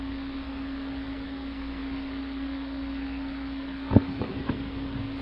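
A faint steady hum tone, with one sharp click about four seconds in and a few fainter ticks after it: plastic K'nex connectors being picked up and handled.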